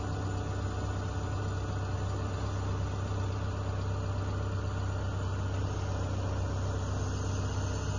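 Excavator's diesel engine running steadily, a constant low hum with no change in speed.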